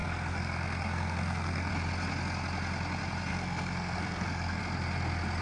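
A 1960s backhoe-loader's engine running steadily as the machine drives across gravel with its bucket down, spreading rock.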